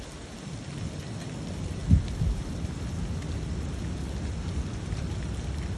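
Steady noise of wet snow falling, with a low rumble of wind on the microphone and one short low thump about two seconds in.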